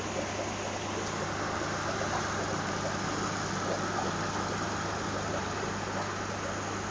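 Aquarium air pumps and filters running: a steady low electrical hum under a constant hiss of moving water and air.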